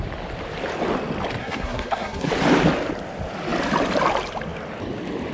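Shallow river water splashing at the shoreline as a small catfish is let go by hand, with two louder splashy swells about two and a half and four seconds in, over lapping water and wind on the microphone.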